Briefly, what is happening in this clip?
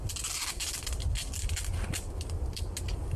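Adhesive tape being pulled off its roll and wrapped around the wooden poles of a conical shelter frame, in repeated rasping stretches of varying length.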